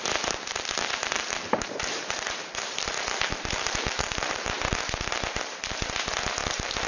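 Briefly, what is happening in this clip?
Six Pyrotrade 'Crackling Action' crackling fountains burning together: a dense, continuous crackle of countless tiny pops over a hiss.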